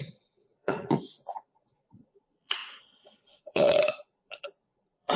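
A woman burping out loud several times: short voiced belches about half a second in, about three and a half seconds in (the loudest and deepest) and near the end, with small mouth sounds between.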